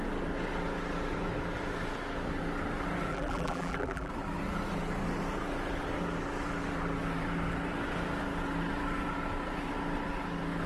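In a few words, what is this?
boat engine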